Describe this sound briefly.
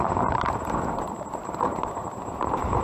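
Underwater sound picked up through a Waspcam action camera's waterproof housing on a submerged crab trap: a muffled rushing noise with frequent irregular clicks and knocks, and a faint steady high tone.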